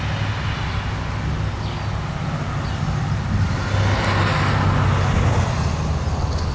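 A vehicle passing on a nearby road: its tyre and engine noise swells and fades between about four and six seconds in, over a steady low rumble.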